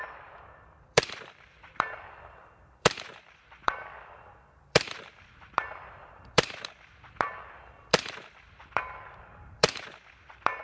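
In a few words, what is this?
rifle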